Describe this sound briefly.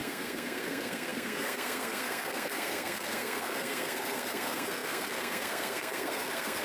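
Steady rush of flowing water.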